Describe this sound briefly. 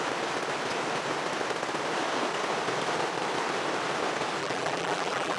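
Heavy rain falling steadily, in segments of different loudness that change abruptly.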